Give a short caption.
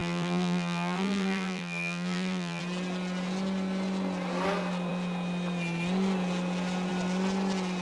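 Propeller and motor of a 2-metre Sebart Su-29 radio-controlled aerobatic plane. It grows louder as the plane comes in close.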